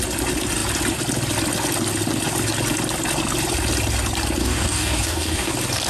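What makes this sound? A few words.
water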